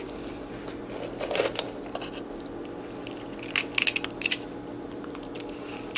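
Baby capuchin monkey chewing puffed broccoli curl snacks: short bursts of crisp crunching about one and a half seconds in, a longer run about three and a half seconds in, and another near the end, over a faint steady hum.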